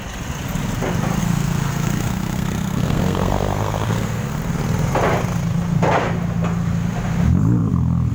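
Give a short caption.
Busy road traffic close by: car and motorcycle engines running.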